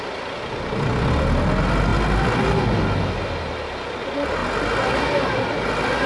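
Tractor diesel engine labouring under load as it tries to haul a loaded trolley out through a river, getting louder about half a second in, then easing back.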